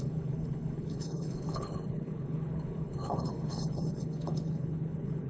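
Glazed ceramic planters clinking lightly as they are handled, with two short ringing taps, the sharpest about three seconds in, over a steady low hum.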